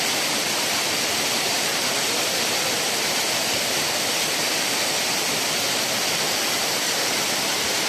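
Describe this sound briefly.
Rain-swollen stream in flood, muddy water rushing steadily over rocks and rubble.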